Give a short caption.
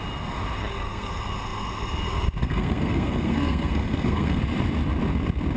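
Engine and rushing wind through the open door of a high-wing light aircraft in flight, a steady loud roar.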